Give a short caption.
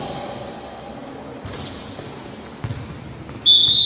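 A basketball bouncing on the hard gym floor, a few scattered thuds in a reverberant hall.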